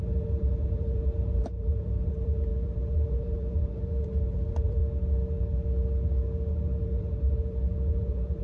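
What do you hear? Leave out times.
Cabin noise inside an Embraer E175 jet on the ground: a deep steady rumble with a steady engine whine of a few held tones.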